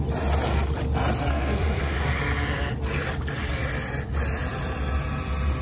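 Small electric motor of a remote-control speedboat running at speed as the boat cuts across the water, a steady mechanical buzz.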